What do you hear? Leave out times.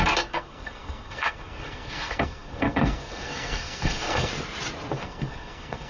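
Wooden knocks and clicks as a pull-out van bed base is slid out.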